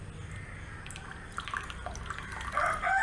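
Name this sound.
rooster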